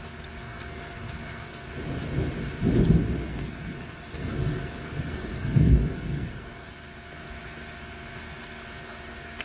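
Low rumble of distant thunder, swelling and fading over several seconds and loudest about two and a half and five and a half seconds in, over a faint steady hum.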